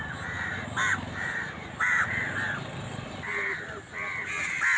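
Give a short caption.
Crows cawing over and over, a run of short harsh calls.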